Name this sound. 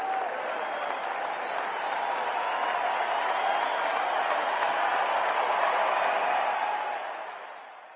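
crowd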